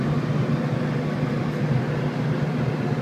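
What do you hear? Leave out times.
A steady low background hum with an even hiss: the room tone of a small room.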